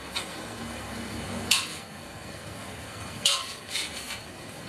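Metal spoon stirring pork pieces in a steel wok, clinking and scraping against the pan a handful of times, two of the knocks ringing briefly, over a faint sizzle of the meat frying.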